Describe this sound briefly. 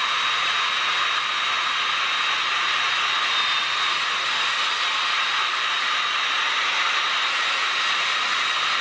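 Handheld hair dryer blowing steadily at close range, a thin high whine over the rush of air.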